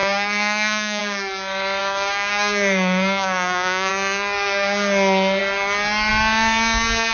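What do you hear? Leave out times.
Small two-stroke glow engine of a control-line model airplane running at full throttle in flight. Its pitch rises and falls over and over as the plane circles and manoeuvres.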